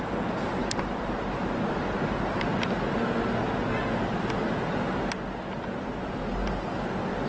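Steady rushing background noise with a few faint clicks.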